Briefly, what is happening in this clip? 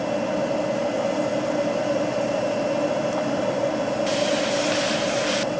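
Electric rotary hammer with a carbide bit running steadily as it drills the primary hole for an undercut anchor into concrete.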